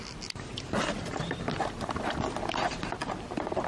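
Handling noise as the camera is picked up and repositioned on a table: a string of irregular small knocks, taps and fingertip scrapes close to the microphone.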